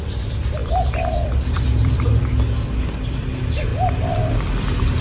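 A dove cooing, a short two-part coo that comes twice, about three seconds apart, over a low steady rumble.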